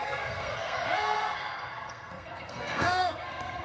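Basketball game on a hardwood court: a ball bouncing, with three short shouted calls from players or coaches, the loudest about three seconds in.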